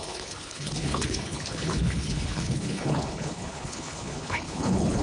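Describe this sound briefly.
Heavy thunderstorm rain pouring steadily.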